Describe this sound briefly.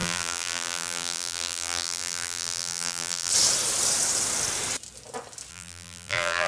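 Butter melting and sizzling in hot oil in a nonstick frying pan, stirred with a spatula.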